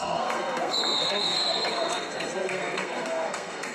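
Sounds of an indoor futsal game in a large gym hall: players' voices calling out, with many sharp knocks of the ball being kicked and bouncing on the hard floor. About a second in, a high steady tone holds for about a second.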